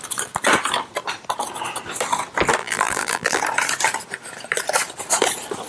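Stiff card stock crackling and rustling as a freshly cut paper sculpture is bent open and unfolded by hand, in soft, irregular clicks and crinkles.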